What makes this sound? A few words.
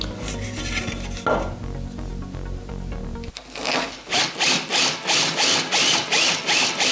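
drill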